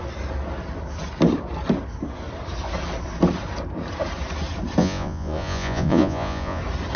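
A puppy's paws and a rope toy with rubber sausages knocking and rubbing on a hollow plastic slide as the puppy scrambles on it and tugs the toy. There are about six dull knocks spread out, over a low steady background.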